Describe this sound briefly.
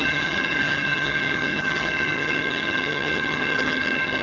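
Empty container wagons of a long freight train rolling past on steel rails.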